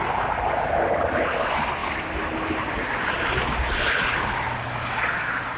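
A distant engine running under steady outdoor noise.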